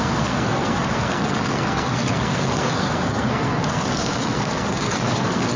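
Damp sand-and-soil mix rubbed by hand through a small metal mesh sieve, fine grains falling onto seed-tray cells in a soft, steady rustling patter.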